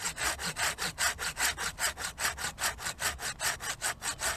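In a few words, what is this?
hand saw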